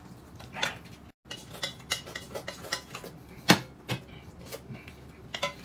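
Tableware clinking during a meal: a dozen or so light, sharp knocks and taps of utensils against dishes at irregular intervals, the loudest a little before three and a half seconds in.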